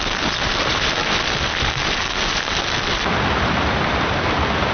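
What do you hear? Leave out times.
Heavy downpour drumming on a camping tarp: a dense, steady patter of rain.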